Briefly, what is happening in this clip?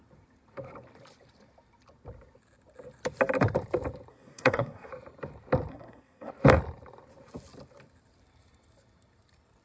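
Kayak being paddled: water splashing off the paddle, with sharp knocks of paddle and gear against the hull.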